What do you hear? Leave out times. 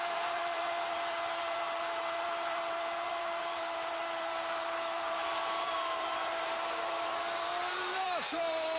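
A football TV commentator's long goal call.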